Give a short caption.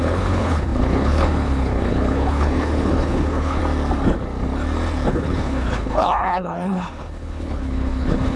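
Motorcycle engine running steadily under load on a steep off-road climb, with a continuous low rumble.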